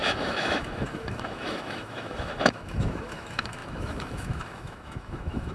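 Rattling and clicking of a pedal rickshaw rolling along a street, with scattered sharp knocks over a steady rolling noise and a little wind on the microphone.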